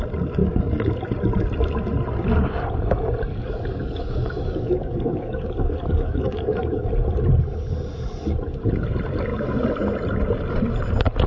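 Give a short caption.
Water gurgling and sloshing with a steady low rumble, muffled, with a few brief louder surges.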